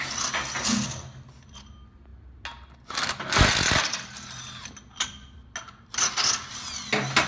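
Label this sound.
power drill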